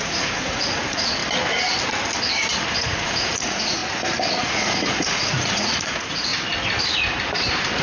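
Ambient high-pitched chirping repeating about twice a second, with a few falling chirps and scattered light clicks.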